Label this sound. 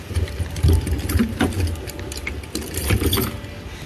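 chain drive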